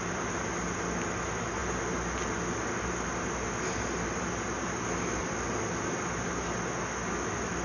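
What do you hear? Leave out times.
Steady low background hiss with a faint, even hum underneath: room tone, with no distinct event.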